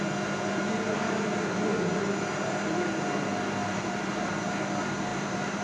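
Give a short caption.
A machine running steadily: an even hum with several constant tones over a whoosh of air noise.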